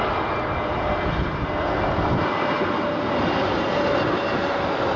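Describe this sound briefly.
Airbus A320neo's CFM LEAP-1A turbofan engines on approach to land, a steady rushing jet noise with a held whine as the airliner passes close by.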